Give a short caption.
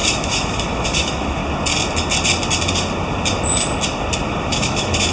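Steady rush of the wide Uji River's flowing water, under a low steady hum, with bursts of rapid high-pitched ticking coming and going throughout.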